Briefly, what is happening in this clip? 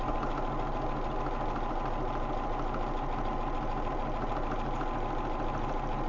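Bernina domestic sewing machine running at speed while free-motion quilting.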